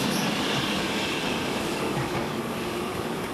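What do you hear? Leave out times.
Loaded freight flat wagons rolling past on the rails with a thin high wheel squeal, the noise easing off as the tail of the train goes by.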